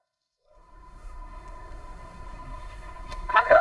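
A low, steady outdoor background rumble fades in after a moment of silence. Near the end a dog gives one short whining yelp that rises and falls in pitch, the loudest sound here.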